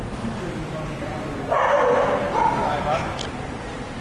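A dog barking loudly once, a little under two seconds in, then a shorter, quieter sound, over a low murmur of people talking.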